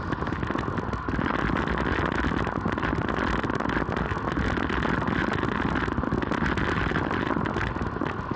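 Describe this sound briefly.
Steady rush of wind and tyre-on-road noise on the microphone of a camera carried on a moving road bicycle.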